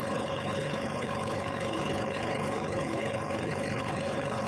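8mm film projector running, a steady hum with a fast, even clatter from its film transport.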